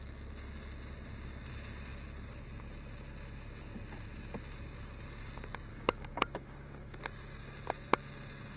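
Steady low hum in the car cabin, then five or so sharp clicks from about six seconds in, as a hand works the plastic centre-console storage tray and trim.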